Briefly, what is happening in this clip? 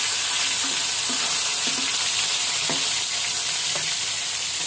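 Rohu fish steaks sizzling steadily as they shallow-fry in hot oil in a pan.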